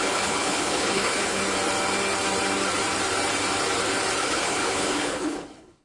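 Preethi mixer grinder's motor running at full speed, grinding a thick ridge gourd chutney in its steel jar. It is switched off about five seconds in and winds down to a stop.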